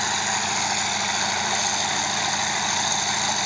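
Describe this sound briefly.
Agricultural plane's radial piston engine idling steadily on the ground, propeller turning, with slight wavers in engine speed a few times.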